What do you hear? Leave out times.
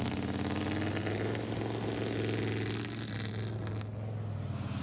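1985 Ford Bronco's engine revving up and easing off again and again as the truck drives through snow, its pitch rising and falling several times.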